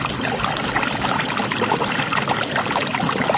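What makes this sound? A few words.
running water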